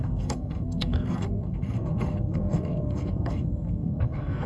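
Small irregular clicks, scrapes and rustles of fingers handling wires and pushing a plug-in connector down onto a CRT television's circuit board: reseating the loose degauss coil connector to try to cure a no-degauss fault.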